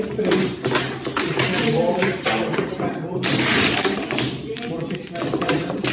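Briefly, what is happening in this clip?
Mahjong tiles clacking against one another as players shuffle them by hand across a table mat: a dense, irregular run of small clicks and knocks, with people talking over it.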